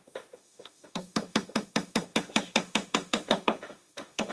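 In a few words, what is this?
hammer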